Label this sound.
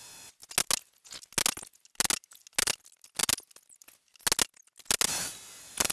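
nail gun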